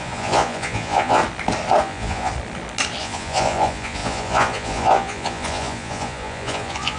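Hairbrush strokes through long, tangled hair: faint, short swishing rustles, several of them at irregular intervals.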